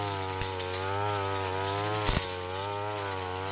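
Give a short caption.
YASUKA petrol brush cutter fitted with a metal blade, running at high speed as it cuts through dense ferns. Its engine pitch keeps wavering up and down as the blade meets and clears the growth, with occasional sharp clicks.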